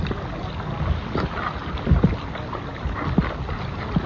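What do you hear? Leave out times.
Water lapping and splashing softly around a kayak, in scattered small splashes and drips over a low steady rumble.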